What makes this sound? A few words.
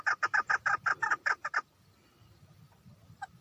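chukar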